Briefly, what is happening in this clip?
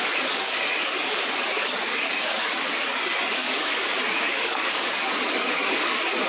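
Steady rushing of flowing stream water, an even hiss with no breaks, with a thin steady high tone over it.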